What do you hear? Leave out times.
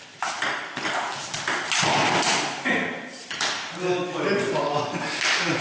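Table tennis play: the ball clicking sharply off bats and table in quick, irregular strikes, with voices between the rallies.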